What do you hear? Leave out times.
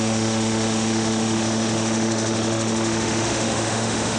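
Gyrocopter's engine and propeller running at a steady pitch in flight, heard from inside the open cockpit.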